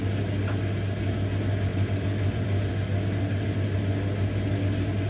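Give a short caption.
Bosch front-loading washing machine on its wool cycle: the drum turns slowly with water sloshing over a steady low hum as it distributes the load before the final spin.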